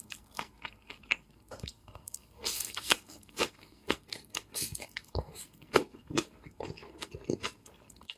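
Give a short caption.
A person eating noodles and food.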